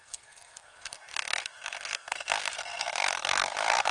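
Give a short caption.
Foundry molding sand being tipped and worked by hand into a wooden flask.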